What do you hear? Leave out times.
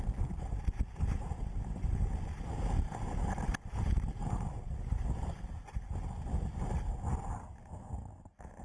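Wind buffeting the microphone of a boot-mounted action camera, with skis hissing and scraping over packed snow during a fast run.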